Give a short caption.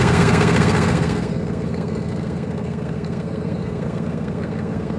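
Single-cylinder diesel engine of a two-wheel walking tractor running steadily under load as its cage wheels plow wet paddy soil.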